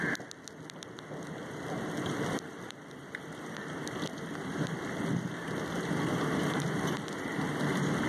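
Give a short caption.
Heavy monsoon rain pouring, heard from the open doorway of a suburban electric train as it rolls slowly through a station, with the train's running noise underneath.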